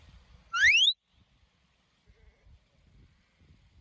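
One short, loud, rising whistle about a second in: a shepherd's whistle command to a working sheepdog. Faint low rumbles of wind on the microphone run under it.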